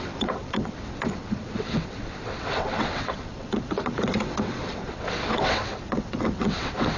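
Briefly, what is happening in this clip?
Irregular clicks, knocks and scraping of hands working in a Jeep TJ's open engine bay at the battery and its cables, with the engine not running; now and then a sharper metallic knock.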